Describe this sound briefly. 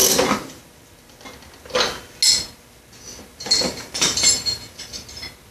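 Ratchet wrench clicking in irregular bursts while the idler pulley bolt on a mower deck is tightened.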